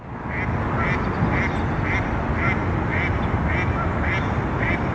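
Short quacking calls repeated evenly, about two a second, over a steady low rumble.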